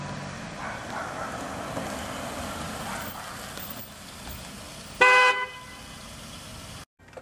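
A minivan's engine running as it pulls up at the curb, then one short blast of its car horn about five seconds in, a honk signalling arrival for a pickup.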